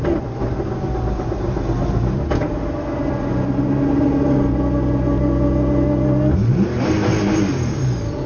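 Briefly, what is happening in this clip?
Race-prepared Nissan March's engine heard from inside the cabin, driving hard with the revs rising and falling.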